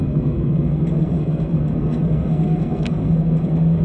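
Airbus A320-214 takeoff roll heard from inside the cabin: the CFM56-5B engines run steadily at takeoff thrust with a strong low hum, over the rumble of the wheels on the runway. A faint higher tone rises slightly through the middle, and a few faint clicks come through.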